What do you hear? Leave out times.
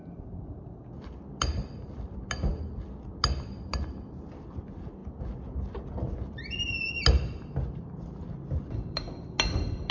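Clinks and knocks of kitchen utensils and dishes being handled.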